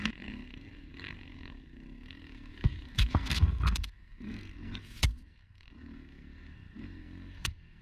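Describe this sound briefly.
A dirt bike fitted with a Timbersled snow-bike kit, its engine revving up and down as it ploughs through deep powder. Branches and snow scrape and knock against the bike over and over.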